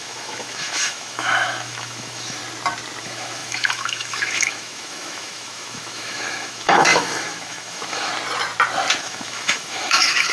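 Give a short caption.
Metal spoon stirring and scraping inside a stainless steel saucepan of thin gravy.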